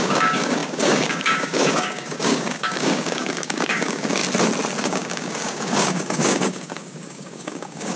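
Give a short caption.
Hickory charcoal briquettes poured from a paper bag, clattering and rattling onto burning wood in a steel fire pit.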